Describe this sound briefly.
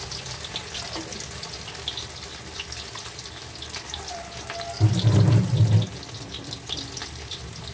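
Steamed cabbage cakes frying in hot mustard oil in a wok: a steady sizzle full of fine crackles.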